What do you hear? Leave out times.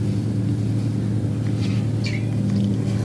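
A steady low hum throughout.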